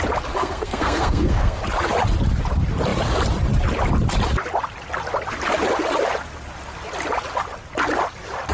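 Wind rumbling on the microphone over water lapping at a rocky river shore. About four and a half seconds in it cuts to a quieter, hushed background for about four seconds, then the shore wind returns.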